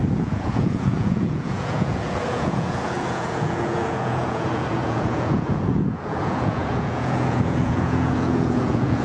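Canadair CL-415 water bomber flying past, its two turboprop engines and propellers giving a continuous hum with a few steady low tones. Heavy wind noise on the microphone runs through it.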